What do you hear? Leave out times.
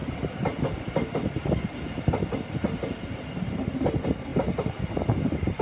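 Electric multiple-unit passenger train passing at speed, its wheels clattering steadily over the junction's rail joints and pointwork.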